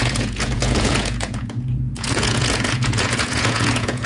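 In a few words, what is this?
packaging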